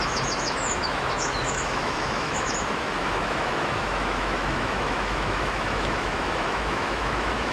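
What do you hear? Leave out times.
River water running over rocks in a steady, even rush.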